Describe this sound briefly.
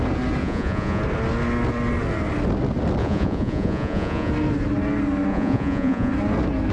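Ski-Doo snowmobile engine running hard while riding, loud and close. Its pitch rises and falls again and again as the throttle changes, over a rough rumble.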